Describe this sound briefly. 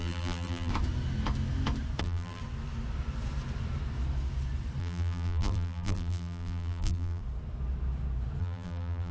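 A heavy cleaver chopping roast meat on a thick wooden chopping block, in sharp, irregular knocks. They sit over a steady low rumble.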